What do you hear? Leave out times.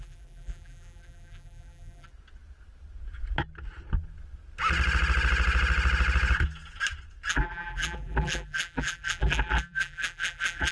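Airsoft guns firing.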